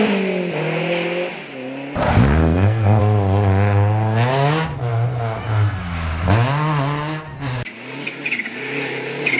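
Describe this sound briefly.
Rally car engines revving hard, the pitch climbing and dropping again and again through the gear changes as one car after another accelerates past.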